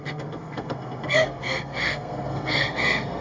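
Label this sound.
crying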